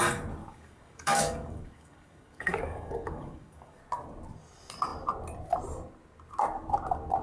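Water splashing and dripping at a sink, then a string of small clicks and knocks as plastic items are handled, with a quick run of clicks near the end.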